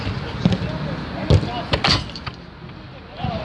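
A football being kicked during a five-a-side game: three sharp thuds, the loudest two about half a second apart near the middle, with players' voices in the background.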